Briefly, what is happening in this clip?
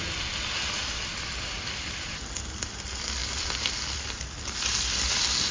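Thinly sliced meat sizzling as it fries in a small rectangular tamagoyaki pan.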